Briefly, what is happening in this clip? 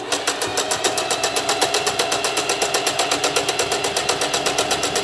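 Singer Heavy Duty 4432 electric sewing machine stitching jute burlap. It makes a few short stop-start bursts.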